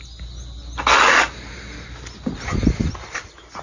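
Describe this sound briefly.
Crickets chirring steadily in the background, broken by two loud rasping bursts from a cordless reciprocating saw cutting through a hog carcass.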